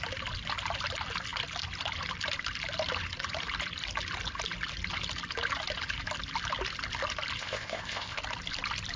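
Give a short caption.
Water trickling and splashing steadily into a garden pond from a small rock waterfall, a continuous patter with many small droplet ticks.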